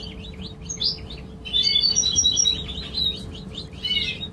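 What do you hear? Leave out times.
Major-type European goldfinches twittering and singing.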